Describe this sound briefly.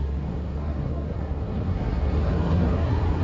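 Volvo B7TL double-decker bus driving, heard from inside.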